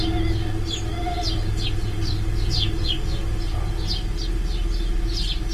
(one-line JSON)
{"title": "Chapel Fields, Helperthorpe, Malton, UK - helicopter fly past ...", "date": "2019-07-31 14:30:00", "description": "helicopter fly past ... lavalier mics in a mop bucket half filled with water ... bird calls ... house sparrow ... collared dove ...", "latitude": "54.12", "longitude": "-0.54", "altitude": "77", "timezone": "Europe/London"}